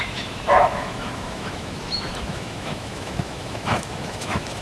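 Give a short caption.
Hoofbeats of a horse cantering on grass, heard at a distance, with short high chirps throughout.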